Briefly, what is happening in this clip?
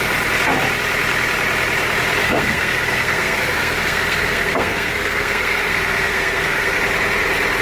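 Band sawmill running steadily, its motor and blade making a constant hum with a whine on top.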